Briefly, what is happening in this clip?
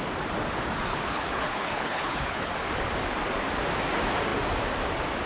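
Sea waves washing over shoreline rocks: a steady surf noise with no distinct breaks or splashes.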